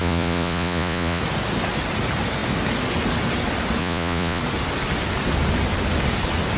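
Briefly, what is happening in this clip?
Heavy rain pouring steadily onto a flooded street, a dense, even hiss of water striking standing water.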